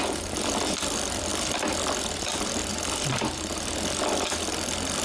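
Sharp mechanical clicks at uneven intervals of roughly a second, over a steady low hum; starts suddenly after a short silence.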